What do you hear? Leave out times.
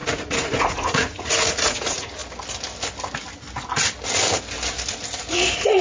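Crinkling and rustling, dense with small clicks and taps, as something is handled by hand.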